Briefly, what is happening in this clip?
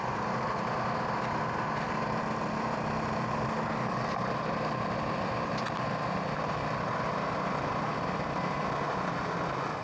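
Massey 20 tractor engine running steadily while working a home-made winch to drag logs.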